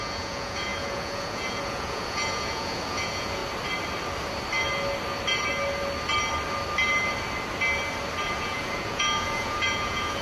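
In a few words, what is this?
locomotive bell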